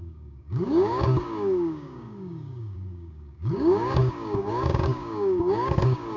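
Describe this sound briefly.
Ferrari 488 Pista's twin-turbo V8 idling at a standstill and revved in quick blips that rise sharply and fall back.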